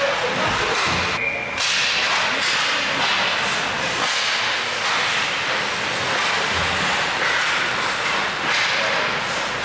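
Ice hockey play: a steady scraping hiss of skates on the ice, broken by frequent sharp clacks and slaps of sticks on the puck and ice.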